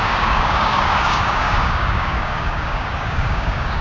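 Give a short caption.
Boeing 777-200ER's GE90 jet engines on landing and rollout.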